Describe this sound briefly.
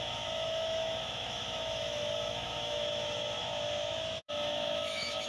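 Massey Ferguson 385 tractor running with its front-mounted rotary disc tree trimmer spinning: a steady whine over a loud hiss of blades and engine.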